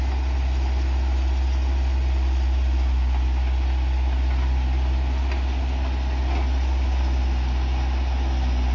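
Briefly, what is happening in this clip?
BOMAG BW 211 D-40 single-drum road roller's diesel engine running steadily with a strong deep hum as the roller drives over a dirt road to compact it.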